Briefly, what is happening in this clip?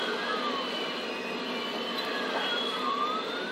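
A siren wailing, its pitch gliding slowly up and down, with two tones crossing each other. Underneath is a steady din from the running model trains.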